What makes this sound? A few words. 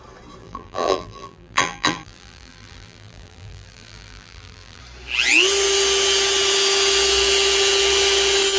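metalworking tools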